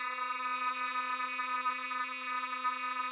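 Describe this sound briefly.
Faraday (FOS) 6120 fire alarm horn sounding continuously.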